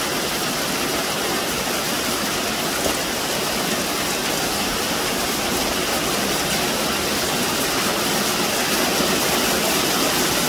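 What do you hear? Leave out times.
Rain mixed with small hail falling steadily on parked cars and pavement, an even hiss.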